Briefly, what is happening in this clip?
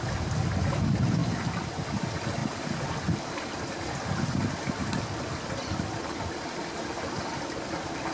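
Steady rush of flowing river water.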